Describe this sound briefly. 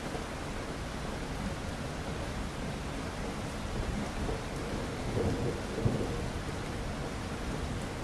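Steady rain falling as an even hiss.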